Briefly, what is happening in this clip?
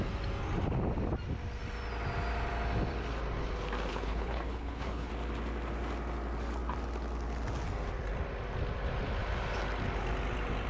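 Farm loading machine's engine running continuously, its speed and pitch shifting up and down several times as it works.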